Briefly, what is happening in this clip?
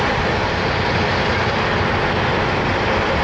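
Steady rumble and road noise of a semi truck driving at a constant speed.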